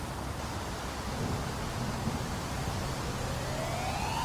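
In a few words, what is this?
tornado siren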